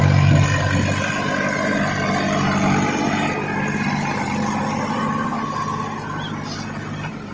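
Mahindra 265 DI tractor's three-cylinder diesel engine running steadily, getting quieter over the last couple of seconds.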